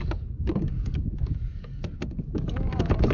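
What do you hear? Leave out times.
A freshly caught mackerel being unhooked and handled aboard a plastic fishing kayak: an irregular scatter of sharp taps, knocks and rattles from the fish, tackle and hull, over a steady low rumble.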